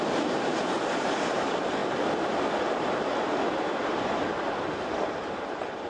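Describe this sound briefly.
Explosive demolition charges in a high-rise building going off in a rapid string of sharp bangs.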